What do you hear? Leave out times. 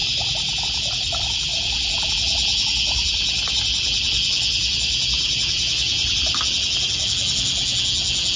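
A chorus of insects: a dense, high, shrill buzz with fast pulsing.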